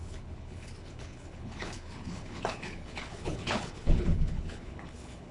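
Plastic wrapping on bundled diaper packs crinkling in a few short rustles as they are handled, with a dull thump a little past three and a half seconds in.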